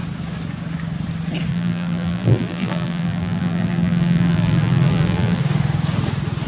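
A motor engine's steady low hum that grows louder to a peak about halfway through and then fades again, with a short knock near the start of the swell.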